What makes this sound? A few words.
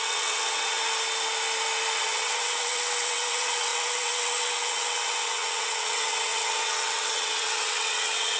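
router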